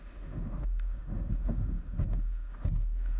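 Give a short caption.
Wind buffeting the microphone and water rushing past a kite-towed kayak: a heavy, steady low rumble with irregular gusts and occasional knocks.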